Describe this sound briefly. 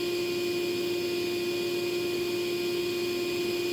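Shop vacuum motor running steadily: a constant whining hum over an even rush of air, with no change in speed.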